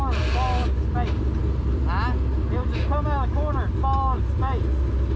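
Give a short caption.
Dirt-track crate race car's engine running hard at high revs, heard from inside the cockpit.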